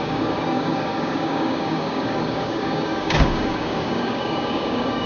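Steady mechanical hum of a sci-fi containment unit, a dense machine drone with several steady tones in it. A brief low thud about three seconds in.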